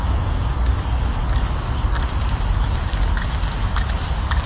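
Aerosol spray paint can hissing as grey fill is sprayed onto a corrugated metal wall, with short clicks here and there, over a steady low rumble.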